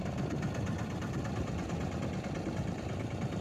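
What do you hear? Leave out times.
Fishing boat's engine running steadily, with a few faint clicks in the later part.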